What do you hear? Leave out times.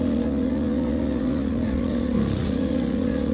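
Kawasaki quad's V-twin engine running under the rider at low trail speed. Its pitch dips and climbs again and again as the throttle is eased and opened.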